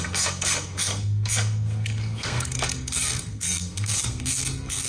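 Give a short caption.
Ratchet wrench clicking in quick, even runs as oil pan bolts are run down on an engine, with scattered clinks of bolts and metal parts.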